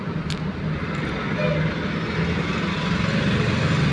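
Small screwdriver driving screws into the plastic battery cover of a toy train, with a sharp click about half a second in, over a steady low background rumble.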